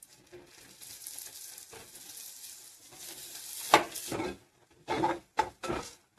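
Spiced tomato masala with fresh coriander sizzling softly in a pan. About three and a half seconds in there is a sharp clank of a spoon on the pan, then a series of short scraping strokes as the masala is stirred.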